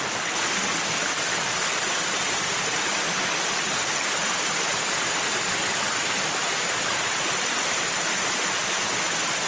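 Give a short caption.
Shallow rocky forest stream flowing steadily over stones, an even rushing of water.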